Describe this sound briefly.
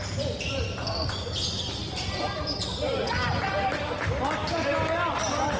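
A basketball bouncing on a hardwood gym floor during live play, with scattered thumps, under the voices of players and spectators in a large, echoing gym.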